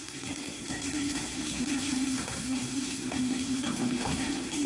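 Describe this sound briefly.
Chopped onion and garlic sizzling in oil in a stainless steel frying pan, with a metal spatula scraping and clicking against the pan as it is stirred. A low steady hum runs underneath.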